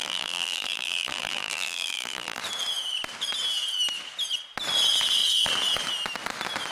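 A 750-shot Saturn missile battery firing a rapid stream of small whistling rockets. The overlapping whistles each fall slightly in pitch, among many sharp pops. The barrage thins out briefly a little over three and a half seconds in, then comes back at full strength.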